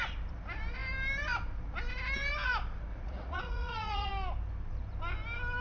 from/behind window, Novigrad, Croatia - early morning preachers
7 September 2012, 06:22